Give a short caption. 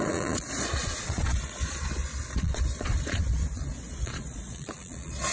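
Homemade bottle rocket being fired.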